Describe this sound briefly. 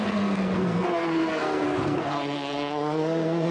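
Subaru Impreza WRC rally car's turbocharged flat-four engine revving hard, its pitch climbing through the gears and dropping off the throttle again and again over a string of fast passes.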